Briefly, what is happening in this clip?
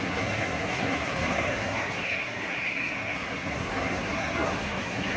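SUZ 500 track-renewal train working steadily at close range, a dense continuous mechanical rumble.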